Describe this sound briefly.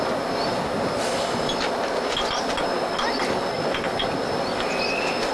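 Scattered metallic clinks and clicks from hands working at the coupler and brake hoses between the C58 363 steam locomotive and a coach just after coupling.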